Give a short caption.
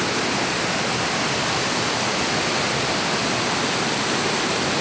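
A steady, even rushing noise with no break.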